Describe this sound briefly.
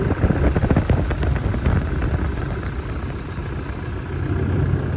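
Toyota Hilux 2.5 D4D's 2KD-FTV four-cylinder turbodiesel idling steadily just after being started, sounding spot on with its new timing belt and tensioner.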